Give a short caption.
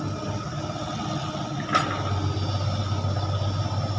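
Komatsu long-reach excavator's diesel engine running steadily while it digs mud, with a steady high tone over the low engine hum.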